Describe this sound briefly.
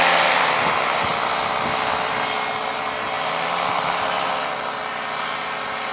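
Parasport Fun-Alu 125 paramotor's engine and propeller droning in flight.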